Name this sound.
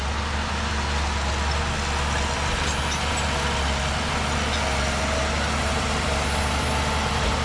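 bulldozer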